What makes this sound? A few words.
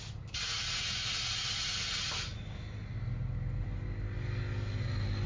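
compressed air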